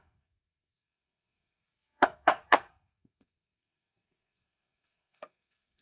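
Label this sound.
wood strikes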